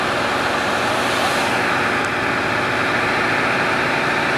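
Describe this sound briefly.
Tatra 815 fire engine's air-cooled diesel engine running steadily while it drives the pump, with the rush of a water jet from the roof monitor.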